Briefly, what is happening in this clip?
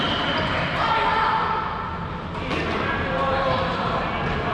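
Floorball play in a sports hall: plastic sticks clicking against the ball and each other in many short knocks, with players' voices calling out, all echoing in the hall.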